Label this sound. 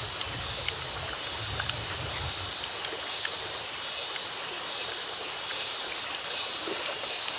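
insects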